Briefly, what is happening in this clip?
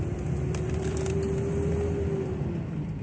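Car heard from inside the cabin while driving: a steady low road and engine rumble.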